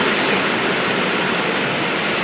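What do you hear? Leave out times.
Freight train of tank wagons rolling past on the rails.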